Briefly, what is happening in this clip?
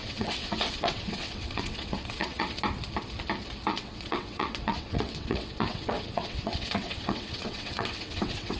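Wooden spatula scraping and knocking against a non-stick frying pan while stirring small pieces of food that sizzle in the oil: a quick, irregular run of clicks and scrapes over a steady sizzle.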